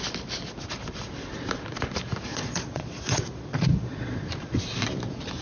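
Topps Chrome baseball cards being handled, slid and flicked against each other, giving faint irregular clicks and snaps of stiff card stock. There is a sharper click a little past two and a half seconds in and a soft bump about three and a half seconds in.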